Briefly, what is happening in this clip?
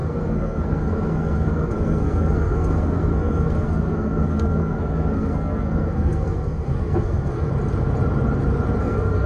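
City bus driving along, heard from inside the cabin.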